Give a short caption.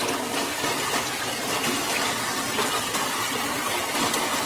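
River water running steadily, an even trickling flow.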